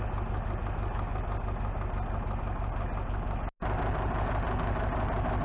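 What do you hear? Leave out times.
Engine of an old International gas-start diesel tractor running with a steady, even firing beat, heard from the operator's seat.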